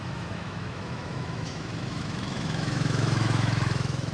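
A vehicle engine running, growing louder about three seconds in and easing off near the end.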